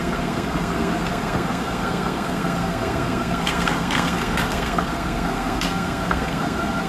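Small electric motor humming steadily, with a few light clicks about halfway through.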